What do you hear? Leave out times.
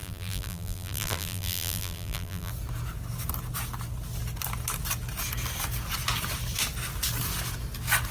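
Paper notebook inserts being handled and fitted under a traveler's notebook's elastic bands: faint, scattered rustles, taps and clicks of paper and card.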